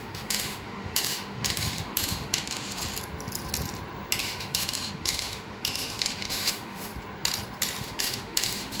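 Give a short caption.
Cowrie shells clicking as they are dropped one by one into the cups of a pallanguzhi board during sowing.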